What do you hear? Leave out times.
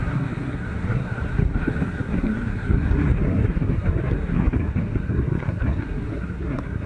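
Honda CB500 parallel-twin engine running at speed on track, heard under heavy wind rushing over the onboard camera's microphone.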